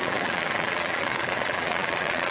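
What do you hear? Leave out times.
Tractor engine running steadily, driving a PTO-operated chaff cutter.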